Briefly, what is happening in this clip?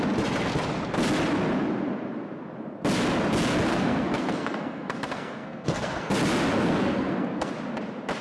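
Aerial firework shells bursting one after another, loud sharp bangs each trailing off in a long rolling echo.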